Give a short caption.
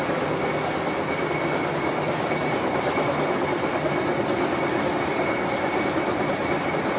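Large horizontal spline and pinion gear hobber running under power: a steady mechanical rumble and rattle with a thin high whine.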